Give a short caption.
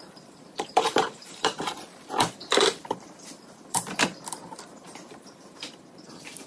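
Irregular taps, clicks and knocks of pancake cooking: a silicone spatula working in a nonstick frying pan and pancakes being handled on a wire rack and plate.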